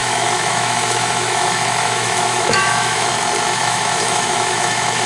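KitchenAid Ultra Power stand mixer (300 W) running steadily at a low speed, its flat beater mixing pancake batter in a stainless steel bowl, with a brief click near the middle.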